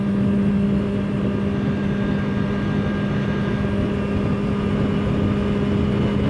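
Honda CBR650R's inline-four engine running at a steady cruise, holding one even drone with no revving, over a rushing haze of wind and road noise.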